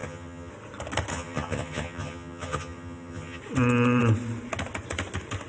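Typing on a computer keyboard: a run of irregular key clicks as a short terminal command is entered. A man makes one brief voiced sound about three and a half seconds in.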